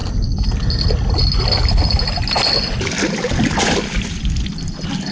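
Water trickling and splashing in short, irregular splatters, with small clicks of things being handled.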